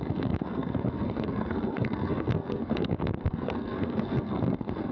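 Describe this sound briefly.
DF velomobile rolling at about 40 km/h: a steady road and tyre rumble with constant rattling clicks, mixed with wind noise on the microphone.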